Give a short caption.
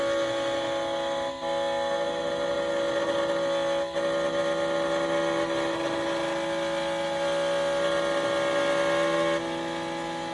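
Xhorse Condor XC-Mini Plus key cutting machine milling a Honda key blade: the spindle motor runs with a steady whine.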